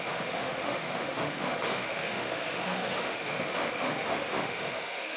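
Electric hand mixer running steadily, its beaters whisking thick cake batter of creamed butter, sugar and eggs in a mixing bowl, with a steady high whine.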